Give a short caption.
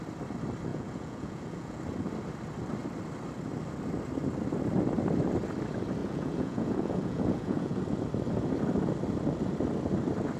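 Strong wind buffeting the microphone of a moving vehicle, over engine and road noise.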